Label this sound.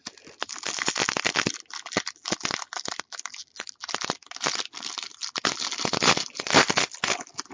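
card pack wrapper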